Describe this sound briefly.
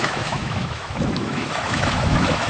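Wind buffeting the microphone in gusts over the steady rush of river water, with a hooked fish splashing at the surface during the fight.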